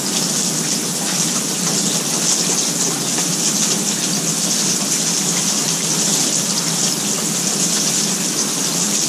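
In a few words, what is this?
rain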